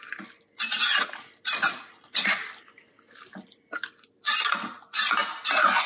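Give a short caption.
A metal spoon stirring chickpeas through thick tomato gravy in a stainless steel pot: irregular wet squelches and scrapes against the pan, coming in short strokes with pauses between.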